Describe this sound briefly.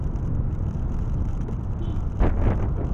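Steady rumble of wind and road noise from a vehicle driving along a paved road, with a few brief knocks.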